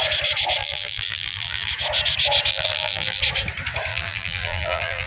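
An insect calling close by: a fast, even, high-pitched chirring of about ten pulses a second that stops suddenly about three and a half seconds in, with a fainter chirring carrying on after.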